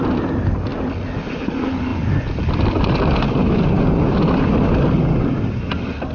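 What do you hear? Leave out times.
Wind buffeting the camera microphone as a mountain bike rolls down a dry dirt and gravel trail, with tyre noise on the dirt and a few short clicks and rattles from the bike over bumps.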